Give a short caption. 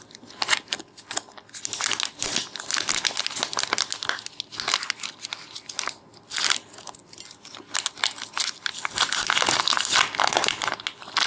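A Cadbury Wunderbar's plastic wrapper being torn open and peeled off by hand, crinkling and tearing in irregular bursts.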